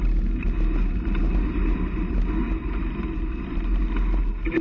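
Wind rumbling and buffeting on an action camera's microphone while riding a mountain bike along a dirt track, loud and steady throughout.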